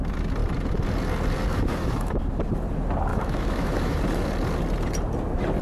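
Steady wind noise on the microphone aboard a sailing yacht under way, with a low rumble and occasional buffets.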